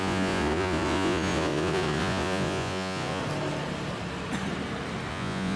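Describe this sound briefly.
Road traffic.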